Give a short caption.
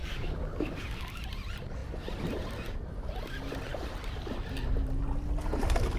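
Fishing reel being cranked and water splashing as a hooked bass is reeled in and brought to hand, over a steady low rumble of wind on the microphone.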